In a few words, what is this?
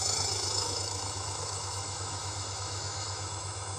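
vehicle interior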